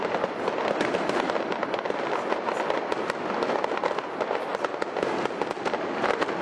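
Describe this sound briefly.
Aerial fireworks shells bursting in rapid succession: a dense, unbroken barrage of overlapping bangs and crackles.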